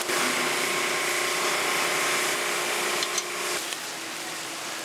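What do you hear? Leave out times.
Spicy chicken stew sizzling and bubbling in a large cast-iron cauldron-lid pan while being stirred, the sound changing abruptly several times.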